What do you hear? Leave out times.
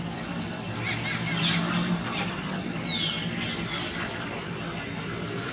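Outdoor ambience of scattered bird chirps over a steady high-pitched whine and a faint low hum.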